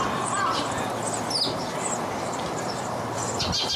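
Small birds chirping outdoors: scattered short, high calls, a few at the start, one about halfway through and a cluster near the end.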